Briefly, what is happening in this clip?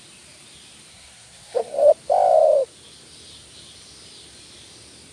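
Spotted dove cooing.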